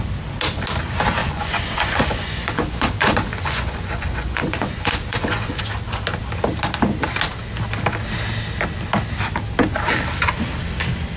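Irregular sharp clicks and small snaps as pliers squeeze and work plastic retaining clips, folding them until they break.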